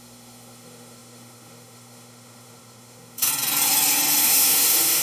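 Hi-Tech Diamond 6-inch trim saw running with a steady motor hum. About three and a half seconds in, its water-cooled diamond blade bites into a thunderegg, and a loud grinding hiss of the cut takes over.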